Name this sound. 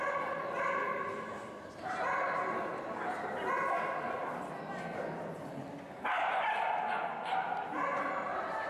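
dog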